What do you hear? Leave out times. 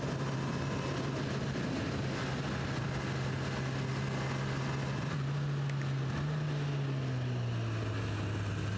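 Honda CB1000R's inline-four engine running at steady revs on the move, with wind rush over the microphone.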